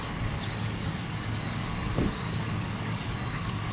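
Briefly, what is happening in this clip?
Boeing 767's jet engines running at low power as the airliner taxis slowly: a steady low rumble with a thin, constant high whine over it.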